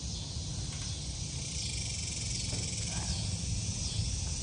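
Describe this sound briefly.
A steady high-pitched insect chorus that swells and fades in a regular pulse, over a low rumble. A few light knocks come from the metal garden arch being handled.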